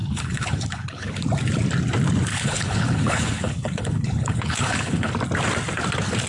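Wind buffeting the microphone and water lapping against a small outrigger fishing boat, a steady low rumble with scattered light knocks and clicks.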